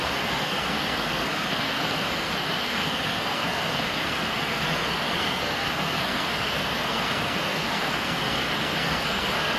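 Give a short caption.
Rainwater gushing from a plastic downpipe and splashing onto the lid of a large water jar, over steady rainfall. An even, unbroken rush of water.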